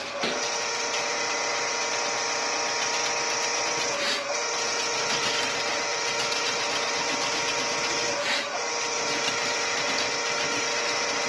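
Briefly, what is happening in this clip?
Electric drain-cleaning machine (power auger) motor running steadily to clear a grease clog in a kitchen sink drain line, with a few brief dips in its sound.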